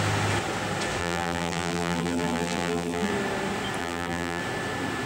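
Steady rushing background noise of a large hall, like ventilation, with a faint steady high-pitched whine; a low hum drops out about half a second in.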